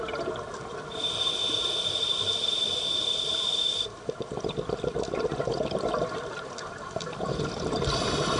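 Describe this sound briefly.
Scuba diver breathing through a regulator, heard underwater: four hissing inhalations through the demand valve, each with a steady high whistle, alternating with the longer bubbling rush of exhaled air.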